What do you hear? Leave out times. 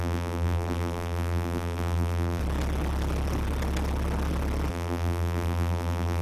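GAZ-67's four-cylinder flathead engine running steadily as the jeep drives, a loud deep drone heard from inside the open-topped cab, mixed with wind and road noise.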